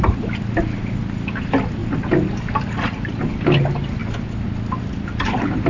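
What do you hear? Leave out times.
Water lapping and splashing against the hull of a small boat at sea, in short irregular slaps, over a steady low hum.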